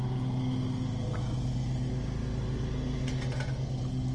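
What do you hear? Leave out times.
Toro zero-turn riding mower's engine running steadily at mowing speed while cutting grass.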